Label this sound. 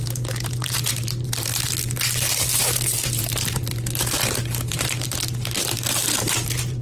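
candy wrapper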